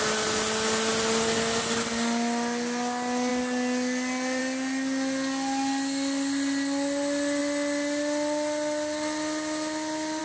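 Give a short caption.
Turbocharged Suzuki Hayabusa inline-four on an engine dyno making a full-power pull.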